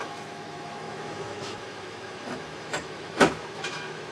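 Purged filament pieces ejected from a QIDI Plus 4 3D printer landing in a 3D-printed plastic purge bin, heard as a few sharp ticks, the loudest about three and a half seconds in, over the printer's steady fan hum.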